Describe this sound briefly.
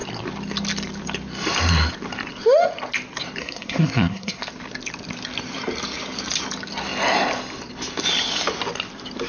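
Close-miked wet eating sounds: slurping spicy instant noodles and sauce from a spoon, and chewing, with a few short sharp slurps.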